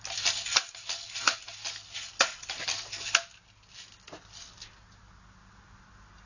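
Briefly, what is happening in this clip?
Remington Airmaster 77 multi-pump air rifle being handled and fired: bursts of sharp clicks and snaps from pumping, cocking and shooting.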